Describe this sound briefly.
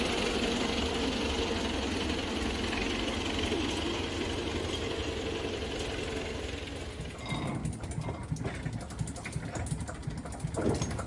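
Narrow-gauge locomotive engine running steadily.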